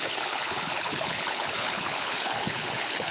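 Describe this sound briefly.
Shallow creek flowing steadily over rocks and gravel in small riffles.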